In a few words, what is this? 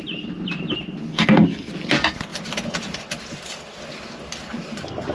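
knocking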